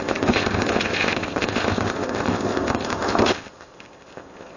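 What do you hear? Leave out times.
Bicycle riding along asphalt, heard from a bike-mounted camera: wind rushing over the microphone with tyre noise and many small rattles and clicks.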